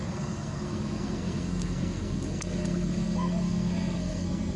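A steady low engine hum runs throughout, with a single sharp click about two and a half seconds in.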